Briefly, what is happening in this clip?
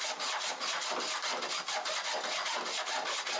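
Hacksaw cutting through the sheet steel of an HK–HG Holden front mudguard: continuous back-and-forth rasping strokes. It stops briefly a few times.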